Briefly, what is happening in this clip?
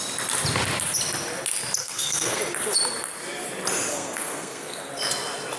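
Table tennis ball striking the bats and the table in rallies, a run of short sharp clicks and high pings in a large hall, with voices in the background.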